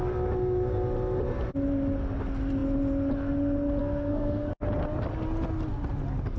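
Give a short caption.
Porsche 718 Cayman GT4's flat-six with a modified exhaust, heard from inside the cabin under hard track driving. The engine revs climb and fall repeatedly as it is driven through the gears, over a steady low tyre and road rumble.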